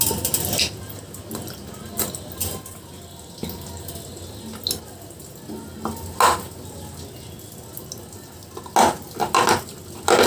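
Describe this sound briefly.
Close-miked handling and eating sounds: scattered light taps, clicks and scrapes on clay pots.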